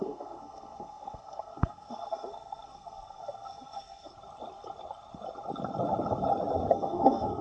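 Water sloshing and gurgling, dipping and then swelling louder over the last couple of seconds, with one sharp click about one and a half seconds in.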